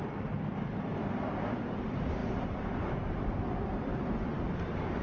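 Airbus A320 airliner's jet engines at takeoff power as it climbs out after takeoff: a steady, loud, deep rumble of jet noise.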